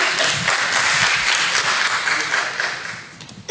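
Audience applauding, fading away near the end.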